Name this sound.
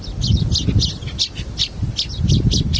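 nestling birds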